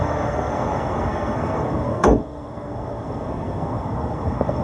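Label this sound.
car hood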